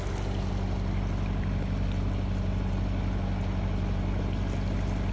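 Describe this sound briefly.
Narrowboat's diesel engine running steadily while under way.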